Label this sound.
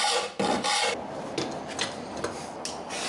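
fret saw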